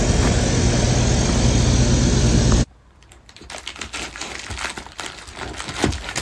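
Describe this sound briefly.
A steady rushing noise.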